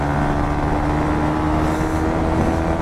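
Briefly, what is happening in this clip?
Yamaha R15 V3's 155 cc single-cylinder engine running under way.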